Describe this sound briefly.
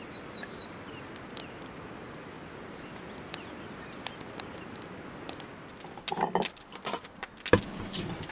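Steady rush of a flowing river with a few faint bird chirps.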